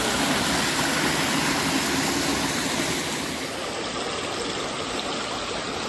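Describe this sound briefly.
Small waterfall on a mountain stream.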